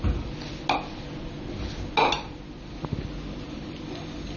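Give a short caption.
Hand mixing wheat flour and water into dough in a bowl, with several sharp knocks against the bowl.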